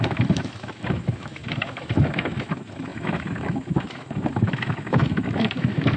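Hoes scraping through loose clay soil and clods tumbling into an open grave as it is backfilled, an irregular pattering of thuds and rattles.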